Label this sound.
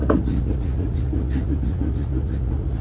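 eraser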